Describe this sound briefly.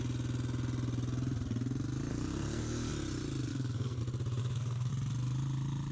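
Several single-cylinder four-stroke dirt bike and quad engines running. One keeps a steady idle close by, while others rev up and down as they ride around.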